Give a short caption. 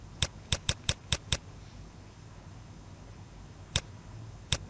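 Computer mouse button clicking as words are handwritten on screen with the mouse, each pen stroke a press and release.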